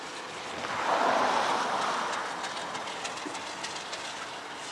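Diesel locomotive running light engine, a steady rail noise with a sharp click just after the start. About a second in a rushing noise swells, then fades over the next two seconds.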